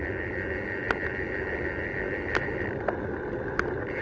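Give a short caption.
Riding noise from a road bicycle on tarmac, heard through a camera mounted on the bike: steady tyre and wind rush with a continuous high buzz, broken by scattered sharp knocks from bumps in the road surface.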